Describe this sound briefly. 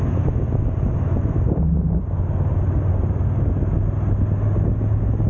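Wind buffeting the microphone over the steady drone of a motorcycle engine at riding speed.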